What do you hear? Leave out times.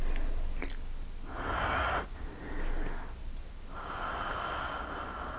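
A woman breathing slowly out through an open mouth right against the camera lens and microphone, as warm 'haa' breaths to fog the lens. There are several exhales.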